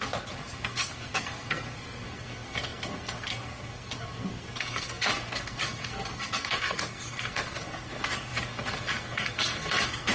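Irregular rustling, creaking and clicking from a lowered car headliner and a sheet of self-adhesive closed-cell foam insulation being pushed into place in the roof. There is a sharp click about five seconds in and a run of clicks near the end, over a steady low hum.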